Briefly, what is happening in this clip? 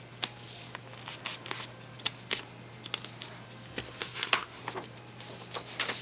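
Sheets of paper being handled and folded by hand: scattered rustling swishes and small taps and creases, over a steady low hum.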